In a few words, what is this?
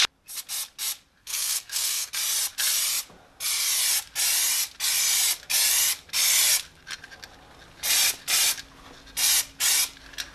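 spray can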